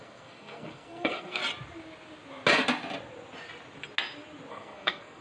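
An aluminium plate used as a lid clinking and clanking against an aluminium cooking pot as it is handled and lifted off: a handful of sharp metallic knocks, the loudest about two and a half seconds in.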